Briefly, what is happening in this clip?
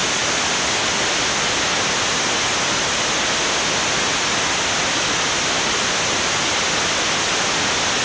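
Steady, loud high hiss of airflow rushing over a camera mounted on an aircraft wing in flight, with no distinct engine note.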